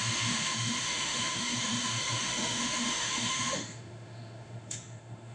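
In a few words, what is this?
steam wand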